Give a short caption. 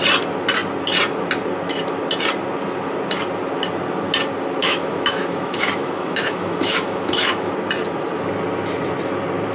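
A metal spatula scraping and tapping against a kadai in a run of short irregular clicks while dried red chillies are stirred in hot oil for a dal tempering. A steady hum runs underneath.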